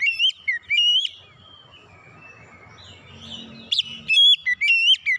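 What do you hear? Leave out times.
Oriental magpie-robin giving loud, shrill whistled calls.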